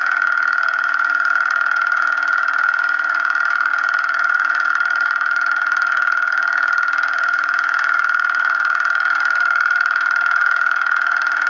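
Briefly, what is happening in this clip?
A loud, steady high-pitched tone with a weaker lower tone under it and constant hiss, unchanging throughout.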